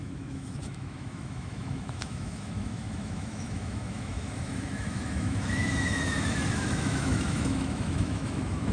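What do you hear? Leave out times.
A JR Freight EF65 electric locomotive hauling a container freight train approaches and passes close by: a rumble that grows and peaks as the locomotive goes past, with a whine that falls in pitch as it passes.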